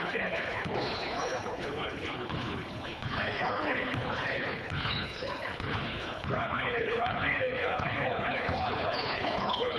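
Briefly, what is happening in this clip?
A basketball bouncing on a hardwood gym floor, with many short thuds, under overlapping voices of players and spectators that run throughout in a large gym.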